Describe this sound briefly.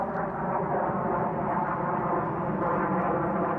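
An engine droning steadily.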